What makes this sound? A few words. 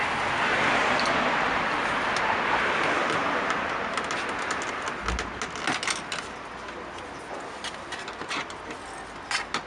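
screwdriver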